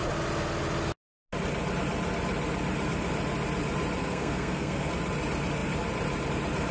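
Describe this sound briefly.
Stationary engine running steadily while it drives a wood crusher grinding wood offcuts into sawdust, with a few faint sharp knocks.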